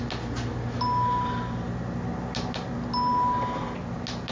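Handi Quilter longarm's ProStitcher beeping as points are recorded with the handlebar button: two steady, mid-pitched beeps about two seconds apart, each shortly after a pair of light clicks, over a low steady hum.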